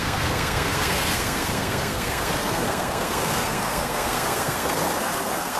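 Ocean surf: waves washing onto a shore as a steady rushing, swelling and easing, then fading out near the end.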